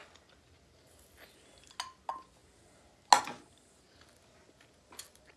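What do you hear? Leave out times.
Eating sounds of someone gnawing a chicken bone held in the fingers.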